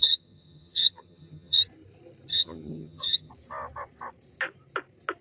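Grey francolin calling: sharp, high notes repeated about every three-quarters of a second, then softer lower notes and a quicker run of clipped notes in the second half.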